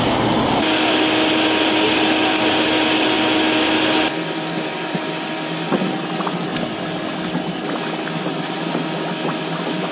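Forced-air coal forge running steadily, its blower noise with a low hum under it, while the spearhead heats. About four seconds in this gives way to a hot blade being quenched in motor oil: a quieter steady hiss with scattered crackles as the oil flares.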